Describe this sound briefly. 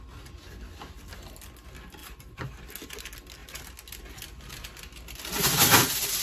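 Aluminium foil pulled off its roll and handled.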